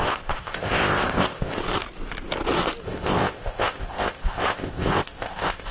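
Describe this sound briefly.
Close crunching of a person biting and chewing a slab of pink frozen ice: dense, irregular crackly crunches throughout.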